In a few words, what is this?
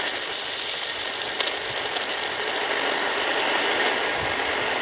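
radio static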